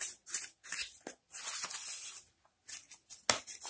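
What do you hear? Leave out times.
A deck of round paper oracle cards shuffled by hand: quick brushing, flicking strokes of card against card in rapid runs, broken by a few short pauses.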